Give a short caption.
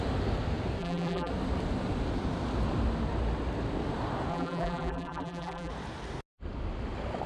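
Wind buffeting the microphone over the rush of creek water and rain on its surface.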